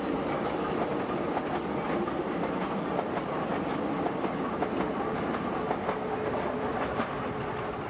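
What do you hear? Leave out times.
Soviet E-series metro train running past, its wheels clicking over rail joints with a steady hum under the rumble.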